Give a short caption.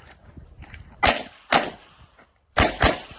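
Semi-automatic pistol fired in rapid strings: dozens of sharp shots, mostly in quick pairs.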